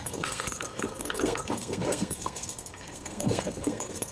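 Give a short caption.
Bulldog puppy and another small dog play-fighting: scuffling with short dog noises scattered through.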